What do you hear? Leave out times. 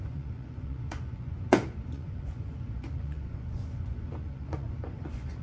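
Scattered clicks and knocks of plastic body panels being handled and worked into place on a dirt bike.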